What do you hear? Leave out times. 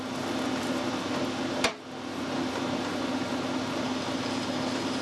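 Metal lathe turning a pin while a tool cuts a grease groove into it, giving a steady pitched hum over the machine noise.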